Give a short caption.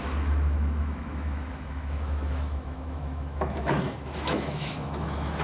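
A low steady rumble with scattered knocks and thuds of someone handling things in a kitchen.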